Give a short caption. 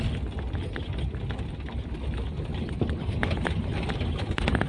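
A lowered Toyota Kijang driving over a rough gravel road, heard from inside the cabin. The engine and tyre noise run steadily, with a few sharp knocks and rattles as the car jolts over the stones.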